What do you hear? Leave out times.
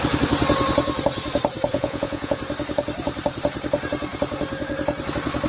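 Engine-driven mobile circular sawmill running, its blade ripping lengthwise through a sengon (albizia) log.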